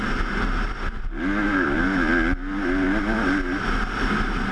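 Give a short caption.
Honda CRF250R dirt bike's single-cylinder four-stroke engine, heard from the bike itself: running gently as it pulls away.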